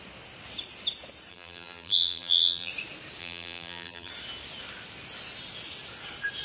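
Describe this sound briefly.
Rainforest birds calling.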